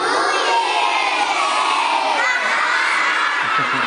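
A group of young children shouting and cheering together, many high voices overlapping for about four seconds.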